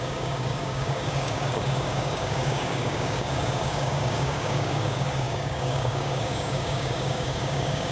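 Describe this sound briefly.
Steady rush of airflow with a low, even hum inside the cockpit of a DG-505 two-seat glider on final approach, its airbrakes extended.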